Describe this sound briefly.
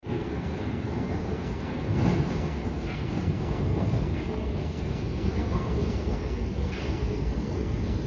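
Paris Métro train running into the platform, a loud steady low rumble that gradually eases as it slows.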